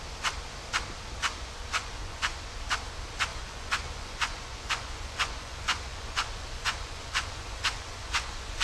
Malton, UK - potato irrigation ...
potato irrigation ... bauer rainstar e 41 to irrigation sprinkler ... xlr sass on tripod to zoom h5 ... on the outside of the sprinkler's arc as it hits the plants and trackway with its plume of water ... no idea why find this so fascinating ... must be old age and stupidity in abundence ...